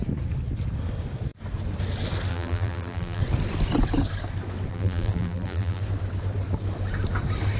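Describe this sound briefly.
Wind rumbling on the microphone with a steady low hum, while a spinning reel is worked against a hooked fish.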